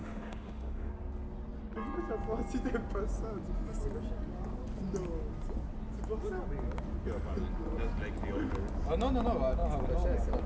Old Town, Klausenburg, Rumänien - Cluj - Napoca - Piata Muzeuli - Market
At the the Piata Muzeuli on a warm and sunny spring day. The last sounds of the church bell and people on the street talking in different languages. Nearby a small market with people selling traditional first of march flowers.
soundmap Cluj- topographic field recordings and social ambiences